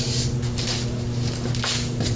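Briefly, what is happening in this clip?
Steady low electrical hum of a small room.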